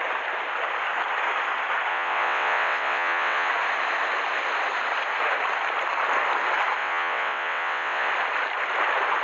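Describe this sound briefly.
Sea water washing and fizzing against the rocks of the shoreline: a steady rushing hiss with no clear breaks.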